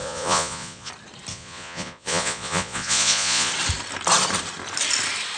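Plastic Lego bricks clattering and clinking as someone rummages through a pile of them, busier from about two seconds in.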